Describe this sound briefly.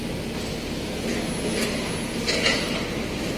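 Steady low rumble of construction machinery running, with a few short clicks and brief rustles over it.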